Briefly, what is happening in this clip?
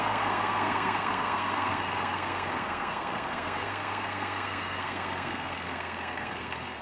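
Motorcycle engine running under a steady rush of wind at motorway speed.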